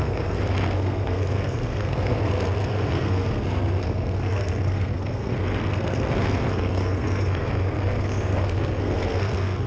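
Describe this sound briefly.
Steady roar of wind blasting the microphone of a camera riding downhill at speed, heavy and low, with no break.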